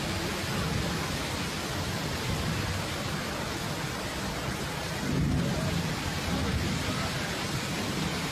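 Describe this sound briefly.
Fast-flowing floodwater rushing along a street: a loud, steady rush of water noise.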